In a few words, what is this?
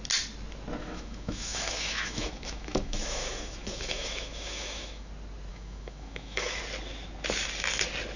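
shrink wrap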